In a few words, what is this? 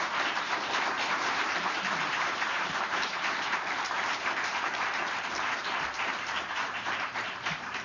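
audience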